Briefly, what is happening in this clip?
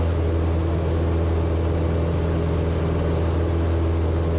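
Cub Crafters Carbon Cub FX3's 186 hp four-cylinder fuel-injected CC363i engine (Lycoming YIO-360) and Hartzell composite constant-speed propeller running steadily at cruise power, about 2490 rpm, heard from inside the cockpit.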